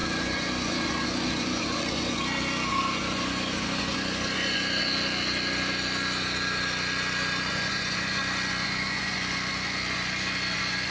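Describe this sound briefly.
Power weeder's Honda GX200 single-cylinder petrol engine running steadily under load as its rotary tines churn the soil.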